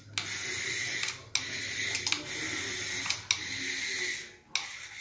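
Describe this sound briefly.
Small motor of a battery-powered toy mouse whirring as it runs on a hard stone counter, with many sharp clicks and clatters as it bumps along and tips over. The whir breaks off briefly several times.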